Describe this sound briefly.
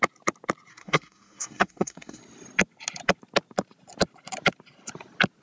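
A stylus tapping and scratching on a tablet screen during handwriting.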